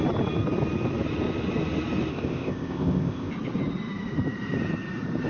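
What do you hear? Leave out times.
Motor scooter running along a road, with wind rushing over the microphone as a dense, steady rumble.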